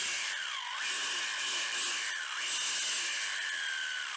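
Panasonic EZ7880 28.8 V cordless hammer drill running free in hammer mode, loud and rattling. Its motor pitch dips and recovers three times as the speed changes.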